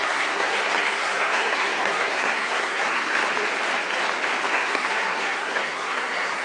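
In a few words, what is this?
audience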